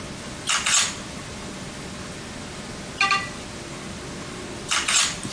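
Takee 1 smartphone's camera shutter sound played through its speaker: a double click about a second in and another near the end, with a short beep between them, as indoor photos are taken. A soft rustle of handling follows the second shutter.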